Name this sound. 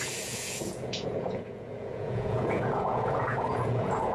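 gargling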